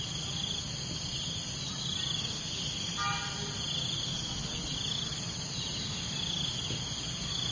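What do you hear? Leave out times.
Steady chorus of insects: several high-pitched trills at different pitches, the lowest pulsing in a regular beat, over a low steady hum.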